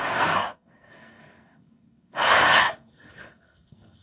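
A woman breathing hard from exertion during glute bridges: a breath right at the start and a louder one about two and a half seconds in, with fainter breaths between.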